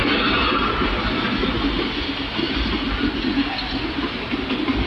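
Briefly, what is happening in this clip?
Long freight train of autorack cars rolling past, with steady wheel and rail noise.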